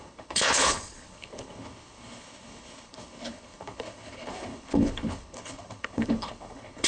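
Pneumatic finish nail gun firing 2.5-inch finish nails through wooden chair rail moulding into the wall studs: three sharp shots, about half a second in, about four and a half seconds in and near the end, with a few fainter knocks between.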